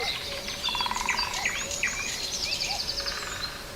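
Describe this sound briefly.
Several wild birds singing and calling.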